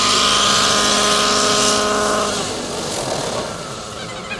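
Nitro-powered RC helicopter's glow engine and rotor running steadily, then cut about halfway through: the engine tone stops and the sound falls away to a quieter hiss.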